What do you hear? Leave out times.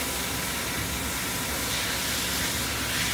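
Miyano BND-51S2 CNC lathe running a machining cycle.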